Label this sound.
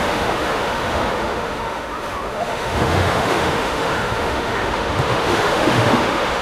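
ocean waves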